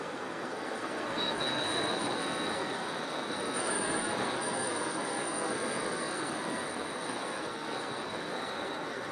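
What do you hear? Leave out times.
Airflow rushing past an FPV model aircraft's onboard camera in flight.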